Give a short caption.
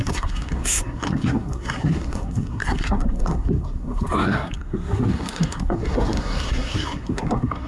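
Water lapping and sloshing against a plastic fishing kayak's hull, with scattered knocks and clicks from handling the rod and reel.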